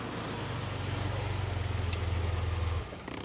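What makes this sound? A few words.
car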